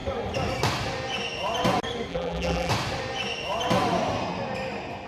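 Badminton rally: rackets striking the shuttlecock about once a second, with short squeaks of court shoes on the floor between the strikes.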